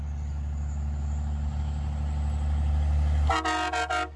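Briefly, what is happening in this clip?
Semi trucks' diesel engines running as they drive past, with two air-horn blasts sounding as a chord.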